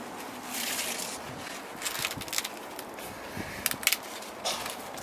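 Sweetcorn leaves and husk rustling and crackling in several short bursts as a cob is harvested from the maize stalk, with a couple of sharp clicks about four seconds in.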